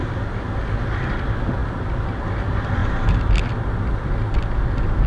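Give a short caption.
Steady road and engine noise heard from inside a moving car, a continuous low rumble with tyre hiss.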